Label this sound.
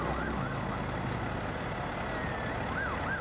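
siren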